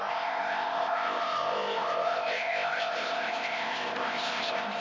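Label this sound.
CB radio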